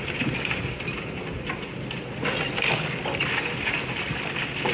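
Demolition debris, brick and splintering wood, clattering and cracking in irregular bursts, loudest a little after halfway, over the steady low running of an excavator engine.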